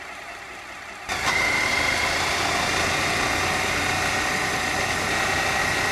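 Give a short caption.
Suzuki V-Strom DL1000's V-twin engine running under way on a gravel track, with wind and road noise.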